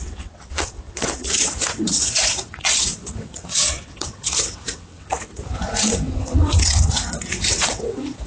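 Footsteps of several people walking, shoes clicking irregularly on a concrete walkway, several clicks a second.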